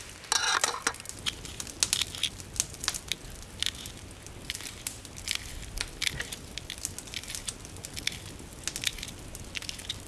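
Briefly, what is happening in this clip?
Wood campfire crackling, together with a knife cutting green chili pepper and cherry tomatoes on a bare rock.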